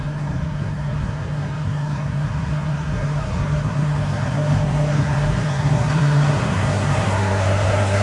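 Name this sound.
tractor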